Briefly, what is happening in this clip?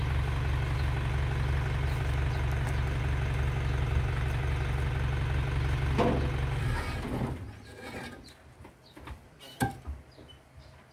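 Truck engine idling steadily.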